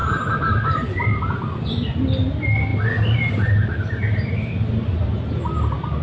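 Several birds calling from the treetops: short chirps and whistles, some in quick stuttering runs, over a low steady rumble.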